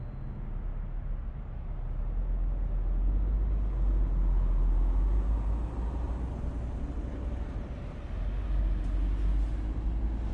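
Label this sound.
semi-truck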